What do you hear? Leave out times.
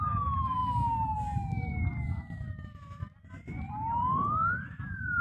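Fire engine siren wailing in a slow cycle: each wail rises quickly to a peak.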